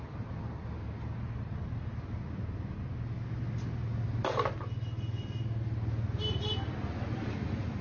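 Metal parts clinking as a toothed timing belt is worked onto an engine's sprockets by hand: a light tick, then a louder ringing clank about halfway through and a few quick clinks shortly after. A steady low machine hum runs underneath.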